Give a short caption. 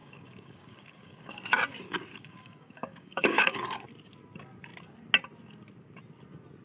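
A metal ladle stirring curry in an aluminium cooking pot, clanking sharply against the pot several times.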